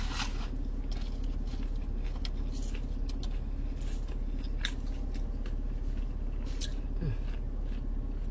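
A person chewing a mouthful of chicken nugget with their mouth closed, with scattered wet mouth clicks over a steady low hum.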